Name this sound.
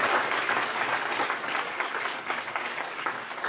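applause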